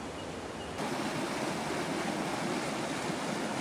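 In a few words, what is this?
river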